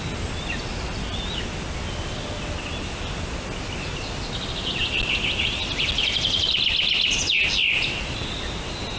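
A bird singing high in the forest about halfway through: a fast run of repeated high notes that ends in two louder downward-sweeping notes. A steady background hiss of woodland noise runs underneath.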